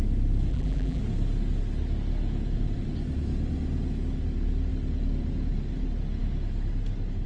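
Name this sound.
bus engine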